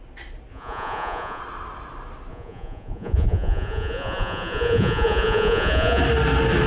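Tokyo Metro 7000 series train pulling away, heard inside the car. There is a short hiss about a second in and a jolt at about three and a half seconds. Then the Mitsubishi IGBT-VVVF inverter and traction motors start up, several whining tones slowly rising in pitch as the train gathers speed.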